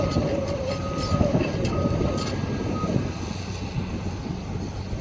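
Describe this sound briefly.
Caterpillar tracked excavator's diesel engine running steadily as it swings its boom and lowers its bucket.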